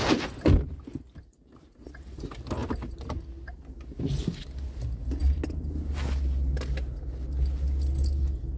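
A couple of sharp knocks, then a vehicle engine starts running with a steady low hum, with loose metal jangling and rattling over it.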